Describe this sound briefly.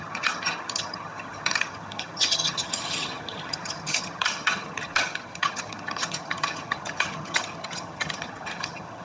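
A small precision screwdriver undoing screws from a toy car's plastic gearbox casing: irregular sharp clicks and taps of metal on plastic, with scattered handling knocks.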